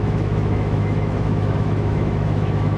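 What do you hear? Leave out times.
Cummins ISC diesel engine of a 1998 New Flyer D40LF transit bus running at a steady pitch while under way, heard from inside the bus, with a steady whine above the low drone and road noise.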